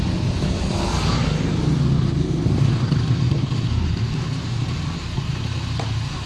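Motorcycle engine running at low speed, a steady low rumble heard from the rider's seat while riding over a rough, muddy dirt road.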